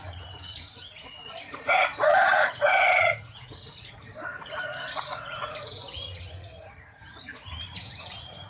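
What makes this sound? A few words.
rooster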